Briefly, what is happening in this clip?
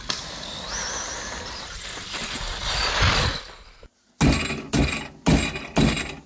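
A WLToys 124019 RC car's brushed electric motor whines, rising and falling in pitch, over the hiss of its tyres on gritty asphalt.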